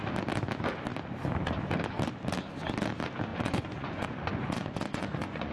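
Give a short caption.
Large fireworks display: aerial shells bursting in a dense, unbroken barrage of bangs and crackles.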